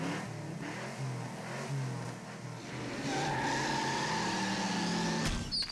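A car engine revving up and down, then a steady tyre screech from about three seconds in, ending in a sharp knock near the end.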